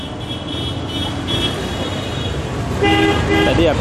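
Street traffic with vehicle horns: a high-pitched repeated tooting in the first half, then louder honks in short blasts from about three seconds in, over a steady traffic rumble.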